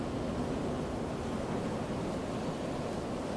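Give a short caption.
Ocean surf washing on a beach.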